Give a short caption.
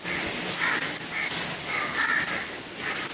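Crows cawing, faint, in short repeated calls, with a few light knocks.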